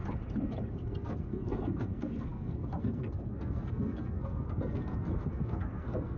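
Wind buffeting the microphone over small waves lapping against a boat's hull, with scattered light knocks.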